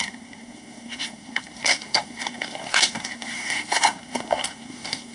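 Handling of a clear plastic RAM module package as the old memory modules are put away: scattered small clicks and crinkles, with one sharp click about three seconds in.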